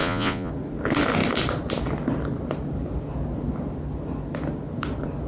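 Plastic bag of dry penne rigate crinkling as it is handled, in a few short rustles, the loudest about a second in.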